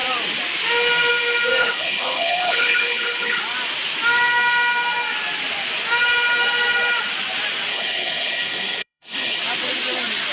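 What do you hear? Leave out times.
Steady rushing of a waterfall and its blowing spray.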